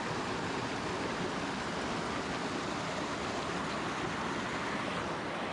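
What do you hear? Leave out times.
Creek water rushing over rocks in a small cascade, a loud, steady hiss of running whitewater.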